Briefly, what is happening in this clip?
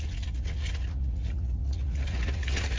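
Paper fast-food bag rustling and crinkling as hands dig in it for fries, with scattered crackles, over a steady low hum in the car's cabin.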